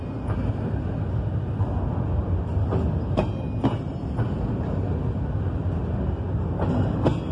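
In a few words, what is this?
freight train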